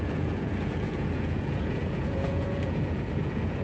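Steady low rumble of a bus's engine and running gear, heard from inside the cabin as it drives slowly.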